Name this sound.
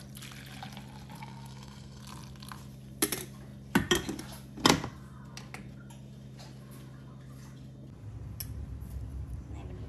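pouring coffee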